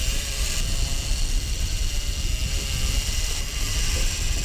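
Wind buffeting the microphone on an open boat deck: a heavy, uneven low rumble under a steady hiss.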